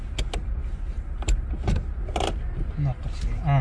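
Car cabin with a steady low engine rumble, broken by several sharp clicks and a short rattle about two and a half seconds in; a brief voice comes near the end.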